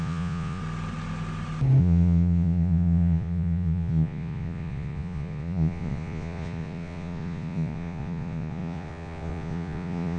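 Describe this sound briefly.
Engines revving and running.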